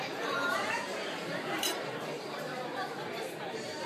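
Crowded restaurant dining room: many overlapping voices chattering at once, a steady hubbub. A single brief sharp clink cuts through a little under two seconds in.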